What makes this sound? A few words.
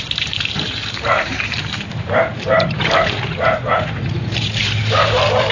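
dog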